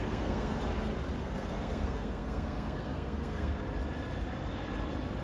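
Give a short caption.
Steady low rumble of motor engines, with a few held low engine tones that drift slightly in pitch.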